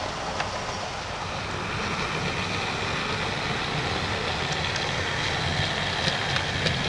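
Model railway locomotive, a BR Standard Class 5 steam engine model, running past along the track: a faint, steady rumble and hiss of its motor and wheels that grows louder as it comes closer, with a few light clicks in the second half.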